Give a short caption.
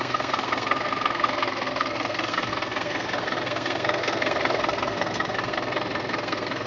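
A motor in a GAZ-24 Volga running steadily: a constant hum with a faint higher whine, unchanging throughout.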